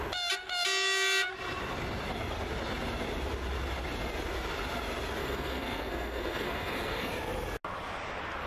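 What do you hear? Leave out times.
Steady rumble and wheel clatter of trains running on the line.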